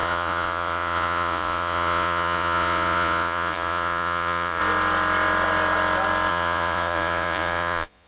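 Compressed air blowing steadily through a Cut 50 ST plasma cutter as it purges its air line and torch: a steady hiss with a whistling tone and a low hum. It cuts off abruptly about seven and a half seconds in.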